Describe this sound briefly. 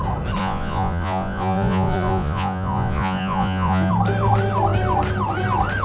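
Police car siren in fast yelp mode.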